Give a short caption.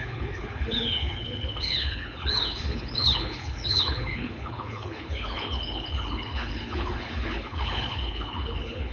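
Small birds chirping repeatedly, with short calls that slide downward in pitch, over a low pulsing rumble.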